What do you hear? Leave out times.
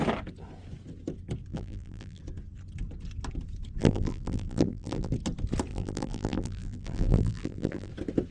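Irregular knocks, taps and light clatter on a small boat's deck as horse mackerel are landed from a sabiki rig and unhooked, the fish flapping against the deck.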